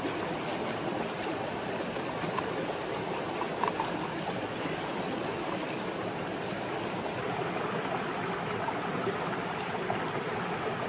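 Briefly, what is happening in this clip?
Shallow stream running over stones, a steady rush of water.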